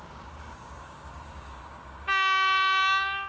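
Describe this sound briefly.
Polish electric locomotive EP05-23 sounding its horn as it approaches.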